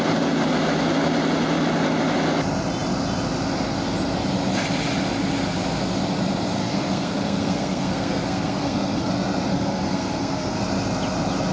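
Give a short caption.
JCB 3DX backhoe loader's diesel engine running steadily as the machine digs, a low engine hum throughout.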